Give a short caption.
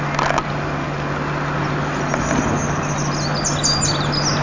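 Outdoor ambience: a songbird sings three short runs of high chirps over a steady background hiss and low hum.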